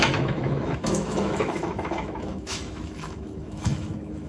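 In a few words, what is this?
water tap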